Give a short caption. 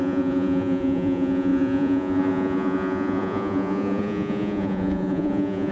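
2012 Triumph Daytona 675R's inline three-cylinder engine under hard acceleration on track.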